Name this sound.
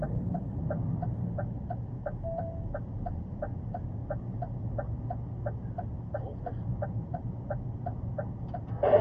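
indicator ticker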